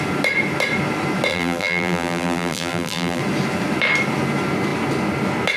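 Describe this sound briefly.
Hand hammer striking red-hot steel on an anvil.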